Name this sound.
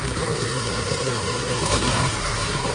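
tractor engine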